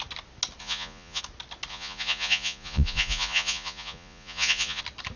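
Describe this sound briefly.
Typing on a computer keyboard: quick runs of key clicks broken by short pauses as a sentence is typed out.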